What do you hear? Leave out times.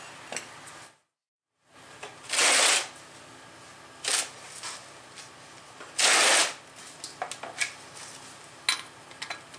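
Steel sockets and other metal tools clinking and clanking as they are picked up and set down on a concrete floor, with a few short scraping or rattling bursts.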